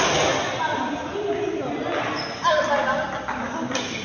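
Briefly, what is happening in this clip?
Indoor badminton doubles rally: rackets strike the shuttlecock in sharp cracks at irregular intervals, with shoes squeaking briefly on the court and voices echoing in the hall.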